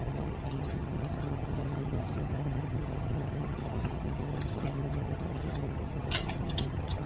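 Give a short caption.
Close-miked mouth sounds of a person chewing a biscuit: soft smacks and small scattered clicks over a steady low background hum.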